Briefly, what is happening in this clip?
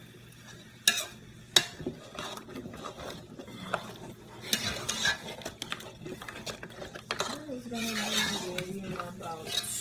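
A spoon stirring and mashing thick eggplant légumes in a large aluminium pot, scraping against the pot's sides and bottom.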